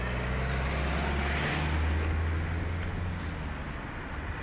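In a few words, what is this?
siren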